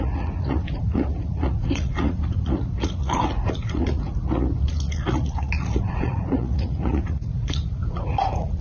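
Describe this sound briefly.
A person biting and chewing pieces of chalk close to the microphone: irregular dry crunches and crackles, with a few louder, sharper bites standing out.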